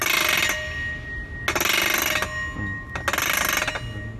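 Roller chain of a roller-shutter drive rattling over its steel sprocket and tensioner roller in short ratcheting bursts, three times about one and a half seconds apart.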